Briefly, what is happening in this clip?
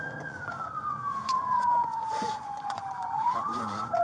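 An emergency-vehicle siren on a slow wail, heard from inside a car: its tone rises, holds high.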